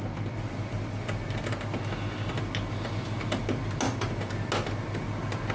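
Scattered light clicks and taps of a small screwdriver and a replacement power jack port being worked into place in an opened laptop's chassis, the two sharpest clicks a little past the middle.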